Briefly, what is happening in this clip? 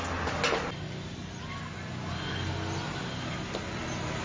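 A steady low mechanical hum.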